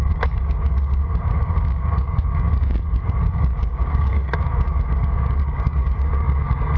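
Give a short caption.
Wind buffeting the microphone of a bicycle-mounted camera on a fast downhill ride, a steady loud low rumble mixed with tyre noise on asphalt. A few short knocks from bumps in the road come through it.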